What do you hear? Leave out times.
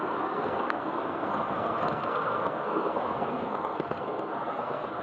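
A 7.5 inch gauge ride-on miniature train running along its track, with a steady rumbling noise of the wheels on the rails.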